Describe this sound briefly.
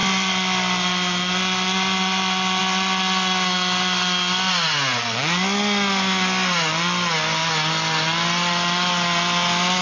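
Stihl two-stroke chainsaw at high revs, cutting into a wooden carving. Its engine note drops sharply and climbs back up several times, as the throttle is eased and opened again or the saw is loaded in the cut.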